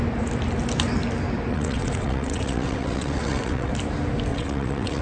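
A fork stirring buffalo mac and cheese in its container: faint squishing with scattered light clicks.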